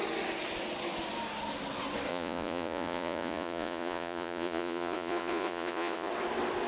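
Several stock-car V8 engines racing past at once, a loud steady drone whose pitch slides down in the first second, then climbs again as the cars come off the turn.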